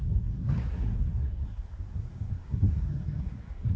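Wind buffeting a handheld camera's microphone outdoors: a loud, uneven low rumble, with a brief hissing gust about a second in.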